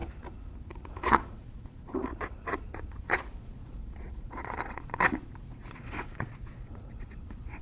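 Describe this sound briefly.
Edge beveler shaving the edge of a stitched leather holster: short scraping cuts one after another, each peeling off a thin curl of leather, with an occasional sharper click.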